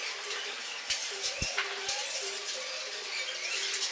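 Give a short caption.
Shards of broken drinking glasses clinking and scraping against each other as they are handled, a steady crackly rustle of many tiny clicks.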